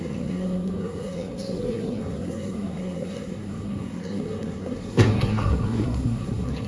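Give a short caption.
Tour boat's motor running with a steady hum.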